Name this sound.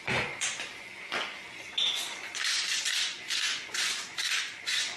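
spice grinder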